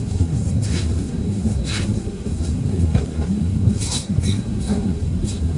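Hands patting and pressing soft scone dough on a floured wooden board: a scatter of faint, brief pats and brushes, most bunched about four to five seconds in, over a low steady hum.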